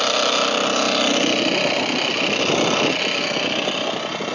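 Small outboard motor on an inflatable dinghy running steadily with its engine cover off, so the bare powerhead is heard.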